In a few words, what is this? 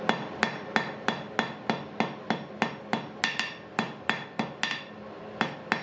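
hammer on anvil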